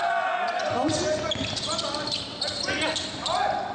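A basketball bouncing on a hardwood gym court during a game, with sharp knocks of play and players' voices calling out.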